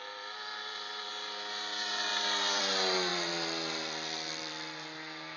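Hangar 9 Corsair RC model airplane making a pass: its engine-and-propeller note grows louder, peaks about two and a half seconds in, and drops in pitch as the plane goes by.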